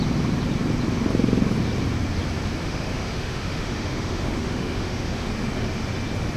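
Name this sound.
city ambience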